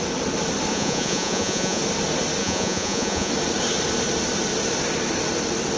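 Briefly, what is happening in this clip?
Industrial machinery running steadily: a loud, even hum and hiss with no pauses or changes.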